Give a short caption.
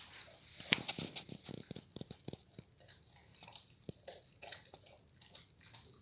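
German Shepherd puppy chewing raw beef and duck from a shallow metal pan.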